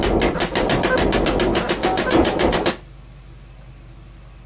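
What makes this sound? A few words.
paintball gun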